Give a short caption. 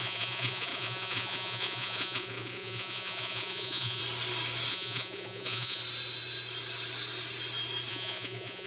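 Band saw running with a steady motor hum while its blade cuts a curve through a round wooden disc.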